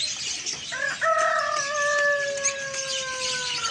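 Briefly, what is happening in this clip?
Many small cage birds chirping.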